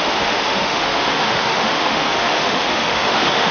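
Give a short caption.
Small creek rushing over rocks, a steady wash of whitewater, the water running faster than normal.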